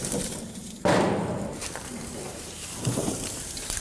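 Metal lid of a gas grill lowered shut with one sharp clank about a second in, ringing and fading over about a second.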